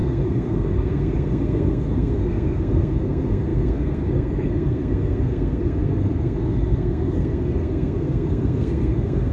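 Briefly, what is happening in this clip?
Steady roar of an airliner cabin in flight: jet engine and airflow noise heard from inside.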